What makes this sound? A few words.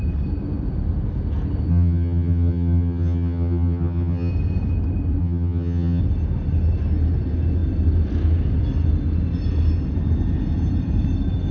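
freight train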